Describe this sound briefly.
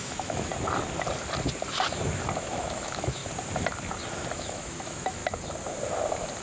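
A wooden spoon stirring lamb pieces frying in ghee in a clay pot, with scattered knocks and scrapes of the spoon against the pot and a bubbling sizzle. A steady high insect drone runs underneath.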